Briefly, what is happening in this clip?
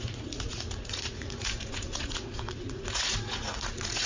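A trading card pack's wrapper being torn open and crinkled by hand.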